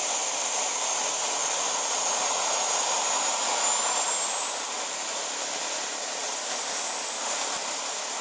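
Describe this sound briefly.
JetCat PHT2 model helicopter turbine running with a steady rushing noise and a high whine. The whine climbs slowly in pitch as the turbine spools up and the rotors gather speed.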